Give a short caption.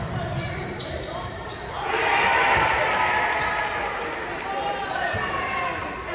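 A basketball being dribbled on a hardwood gym floor, echoing in a large hall.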